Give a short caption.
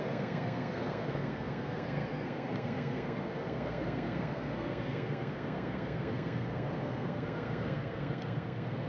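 Airbus A321 jet engines at takeoff thrust during the takeoff roll, liftoff and climb-out: a loud, steady jet noise.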